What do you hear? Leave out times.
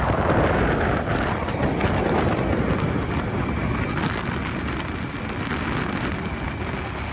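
Motorbike horn.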